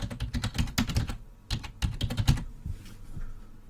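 Typing on a computer keyboard: a fast run of keystrokes that thins out and grows quieter over the last second or so.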